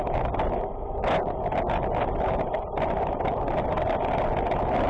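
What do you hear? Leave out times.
Mountain bike descending fast over rough grass: wind rushing over the frame-mounted action camera and the knobbly tyres rumbling, with frequent sharp knocks and rattles as the bike jolts over bumps.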